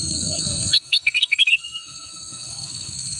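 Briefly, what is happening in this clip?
Kutilang emas bulbul singing.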